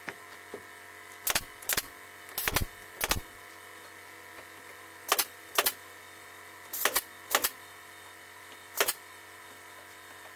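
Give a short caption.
Pneumatic nail gun firing about a dozen sharp shots, singly and in quick pairs, driving nails through a board to fasten it onto a CNC router's bed, over a steady machine hum.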